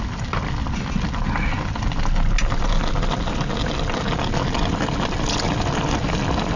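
A pot of vegetable broth boiling steadily, with a few light clicks of a utensil against the pot.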